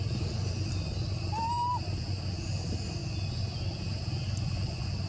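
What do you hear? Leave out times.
Forest ambience: a steady high insect drone.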